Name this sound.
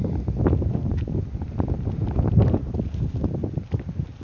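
wind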